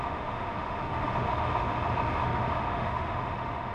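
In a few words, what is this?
military vehicle engine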